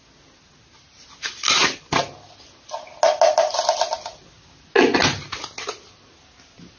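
Small plastic toy containers handled, opened and shaken over a tray, in three short bursts of clicking and rattling as loose bits such as small rubber bands are tipped out.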